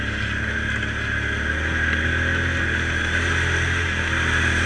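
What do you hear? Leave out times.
ATV engine running as it is ridden.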